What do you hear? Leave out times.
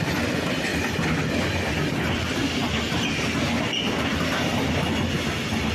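A train passing close by.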